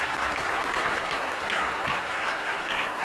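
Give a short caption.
Congregation applauding: many hands clapping together in a steady, dense wash of claps.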